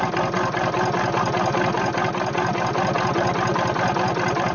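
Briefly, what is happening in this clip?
1961 Massey Ferguson 35's three-cylinder diesel engine running as the tractor drives along, heard from the seat.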